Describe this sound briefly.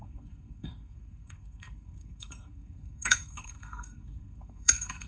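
Close-up mouth sounds of a person chewing soft kiwi fruit, with faint wet ticks throughout.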